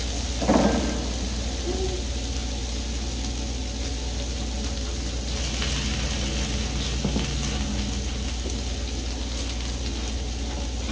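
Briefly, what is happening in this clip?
A steady hiss under the faint chewing and small clicks of two people eating with chopsticks.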